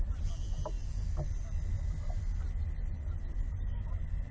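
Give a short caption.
Wind buffeting the microphone in a steady low rumble, with faint scattered ticks over it.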